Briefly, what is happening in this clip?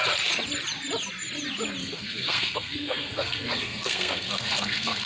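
Chickens clucking in short, scattered calls.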